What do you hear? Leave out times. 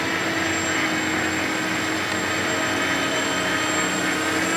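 Radio-controlled hydroplane boat's motor whining as it runs on the water.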